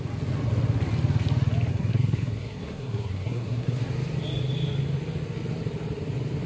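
A vehicle engine running steadily with a low, even hum, with a brief faint high tone about four and a half seconds in.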